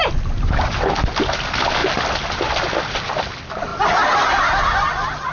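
Splashing and sloshing of feet wading quickly through shallow muddy water, then a dense rustling about three and a half seconds in as they push up through leafy bushes on the bank.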